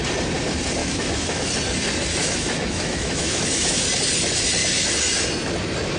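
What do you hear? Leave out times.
Freight train cars rolling past close by, a loud steady rumble of wheels on rail.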